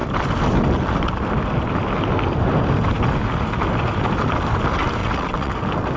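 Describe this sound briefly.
Mountain bike descending fast on a rocky dirt trail: steady wind noise on the microphone over the tyres crunching through gravel and the bike clattering over small rocks.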